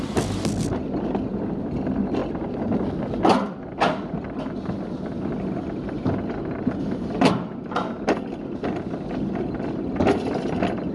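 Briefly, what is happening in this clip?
A summer toboggan sled running in its steel trough track.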